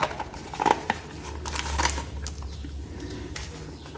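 Zipper of a zippered sunglasses case being drawn open around the case, faint, in short irregular bursts with small clicks from handling.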